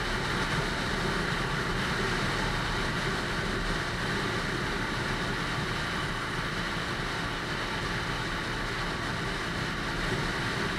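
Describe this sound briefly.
Lexmoto ZSX-F motorcycle running steadily under way, mixed with a steady rush of wind noise on the microphone.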